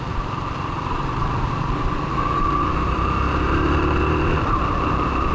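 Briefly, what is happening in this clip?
Motorcycle riding along at a steady pace: continuous engine and road noise.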